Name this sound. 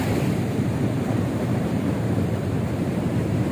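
ocean waves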